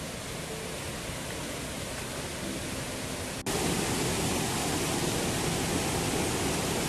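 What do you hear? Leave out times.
Rushing water of a small rocky stream cascading over boulders.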